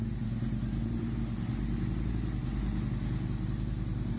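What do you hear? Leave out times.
Sportbike engine idling loudly through aftermarket twin under-tail exhaust silencers.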